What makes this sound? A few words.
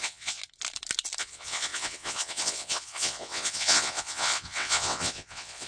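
card pack wrapper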